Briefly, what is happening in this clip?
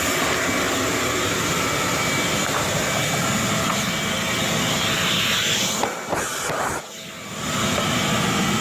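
Scattered clicks and rustling of handling.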